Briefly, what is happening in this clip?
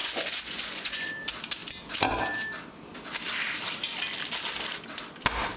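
A steady sizzle of hot frying oil.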